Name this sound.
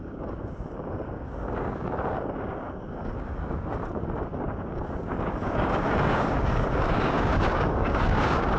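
wind noise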